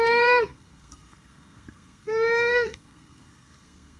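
A baby's high, held vocal squeals: two long calls on a steady pitch, one at the start and one a little past two seconds in.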